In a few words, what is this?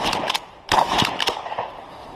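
shotgun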